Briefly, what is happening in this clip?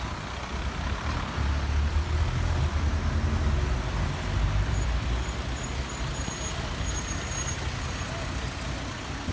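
Busy city street traffic: car and truck engines and tyres passing.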